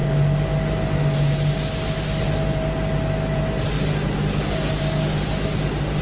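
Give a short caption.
Fadal VMC4020HT CNC vertical machining center powered up and running.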